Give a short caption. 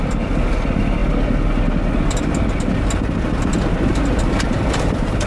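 Isuzu Trooper driving on a rough dirt road, heard from inside the cabin: a steady low rumble of engine and tyres, with scattered short clicks and knocks.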